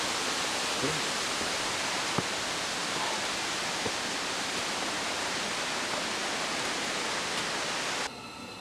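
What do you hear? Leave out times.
Steady rushing of a nearby waterfall, with a couple of faint knocks.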